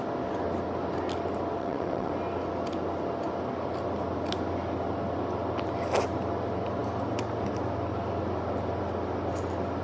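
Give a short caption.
Small scissors snipping at a plastic jelly pouch: scattered brief clicks over a steady hiss.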